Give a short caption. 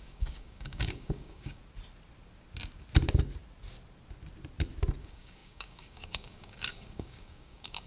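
LEGO bricks being pressed and snapped together by hand: irregular sharp plastic clicks.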